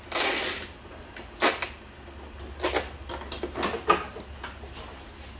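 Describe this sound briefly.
Hand tools and metal parts being handled on a mower engine.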